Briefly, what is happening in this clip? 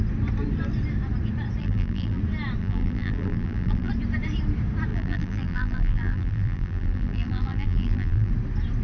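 Steady low road and engine rumble of a moving vehicle, heard from inside it, with faint indistinct voices over it.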